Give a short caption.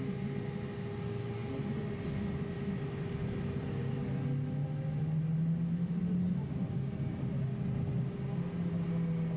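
Trolza-5265.00 Megapolis trolleybus heard from inside its cabin while moving: a steady whine from its electrical equipment over a lower drone that rises and falls, with road and tyre noise.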